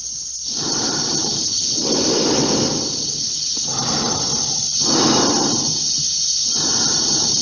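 An astronaut breathing heavily inside a spacesuit helmet, quick regular breaths in and out, over a steady high hiss.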